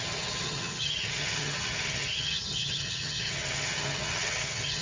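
Tormach PCNC 1100 CNC mill running, its spindle turning a cutter through an aluminium block. The low rumble of the cut swells and eases every second or two.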